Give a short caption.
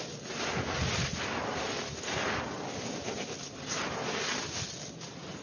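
Dry, gritty red dirt crumbled and scooped by bare hands: continuous crunching and scraping of grit and crumbs.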